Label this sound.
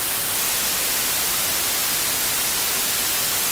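static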